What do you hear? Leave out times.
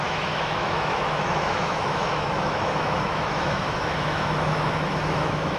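Airbus A321-211's CFM56 jet engines running at low taxi power: a steady, loud jet noise.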